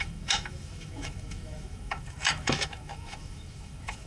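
Sharp metallic clicks and clinks of a box-end wrench being worked on the oil-pan drain plug of a BMW E36's M43 engine. The clicks are scattered, the loudest about half a second in and two more strong ones about two and a half seconds in.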